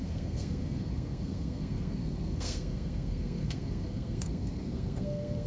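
Steady airliner cabin noise heard from a window seat during the descent: the low rumble of the jet engines and the airflow, with a few faint clicks.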